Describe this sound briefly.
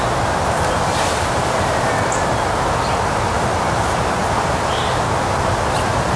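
Outdoor woodland ambience: a steady low hum and hiss, with faint, scattered short high chirps from small birds.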